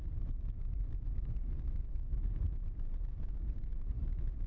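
Loud, steady low rumble of a vehicle on the move, with wind buffeting the microphone and irregular crackling.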